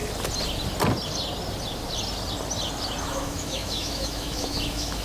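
A car door of a first-generation Renault 5 slams shut once, about a second in, over steady chirping of small birds.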